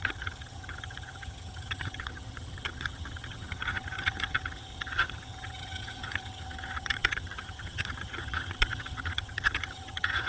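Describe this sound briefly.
Underwater sound picked up by a submerged camera in a lake: a steady low hum under dense, irregular crackling and clicking.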